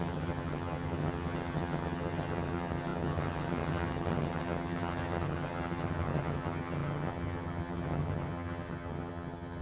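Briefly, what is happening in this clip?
Motorcycle running at speed through a series of bends, its engine note under heavy wind rush on the microphone.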